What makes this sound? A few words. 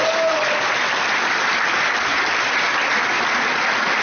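applause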